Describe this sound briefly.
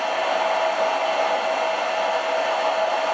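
Electric air pump switched on and running steadily, blowing air into a vinyl beach ball.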